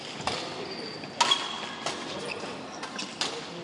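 Badminton rally: rackets striking the shuttlecock in several sharp hits, the loudest about one and a half seconds in, echoing around a large hall. Short high squeaks of shoes on the wooden court come between the hits.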